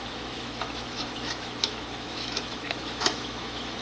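Scattered light clicks and taps against glass from a cat playing inside a glass aquarium, about five in four seconds, the loudest a little past three seconds in, over a steady background hiss.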